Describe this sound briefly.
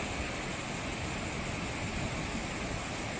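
River water rushing steadily over boulders in small cascades.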